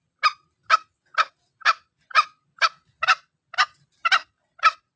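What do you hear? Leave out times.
Green junglefowl lure call.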